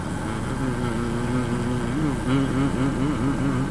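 Steady low rumble of a car cabin while the car waits in traffic. Over it, a low voice sings a slow tune in long held notes that waver and bend about halfway through.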